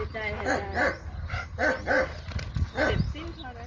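German Shepherd dog giving several short whining calls that rise and fall in pitch.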